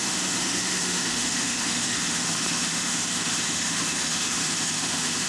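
Toyota Land Cruiser FJ62's 3F-E inline-six idling steadily just after start-up, very loud because no exhaust system is fitted. The O2 sensors are unplugged, so it is not running perfectly.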